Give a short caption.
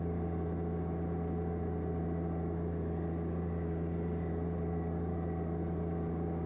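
John Deere 1025R compact tractor's three-cylinder diesel engine running steadily at a constant speed while the tractor drives along.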